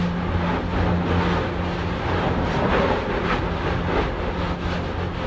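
Lava fountains on an erupting Kilauea fissure roaring steadily under a low hum, with irregular short surges as spatter bursts up.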